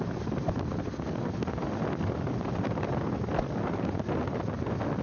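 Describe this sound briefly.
Steady wind buffeting the microphone while riding along a road, over the running noise of the vehicle.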